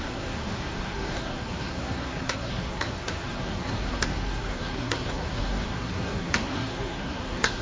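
Steady rain falling on leafy trees and the ground, with irregular sharp ticks from single drops striking a hard surface close by, about a dozen in all.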